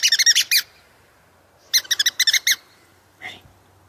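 A squeaky rubber toy ball squeezed over and over, giving two quick runs of high squeaks at about eight a second: the first stops just before a second in, the second comes about two seconds in.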